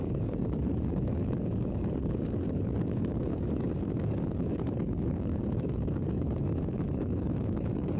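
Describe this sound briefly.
Loud, steady low rumble of a Mazda MX-5 driven fast with its top down: wind buffeting the microphone, mixed with engine and road noise.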